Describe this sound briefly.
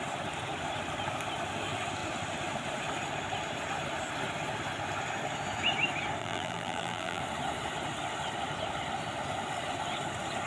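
Water rushing and foaming through a narrow gap between grassy banks, a steady rushing noise, with a few faint chirps on top.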